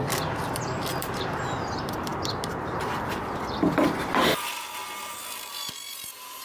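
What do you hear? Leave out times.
Wood and steel tools being handled on a workbench: rubbing and scraping of wood, with several sharp knocks.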